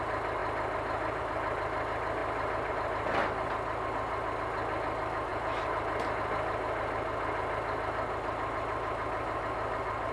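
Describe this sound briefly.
Scania truck's diesel engine running steadily at idle to drive the hydraulic loader crane, with a few brief knocks.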